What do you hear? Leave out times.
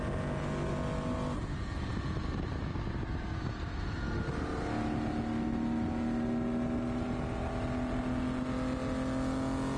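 Porsche 917/10's flat-12 engine at full throttle heard from the open cockpit.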